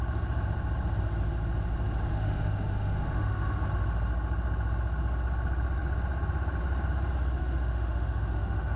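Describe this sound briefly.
Light taildragger's piston engine and propeller running steadily on final approach to a dirt strip, heard from inside the cockpit.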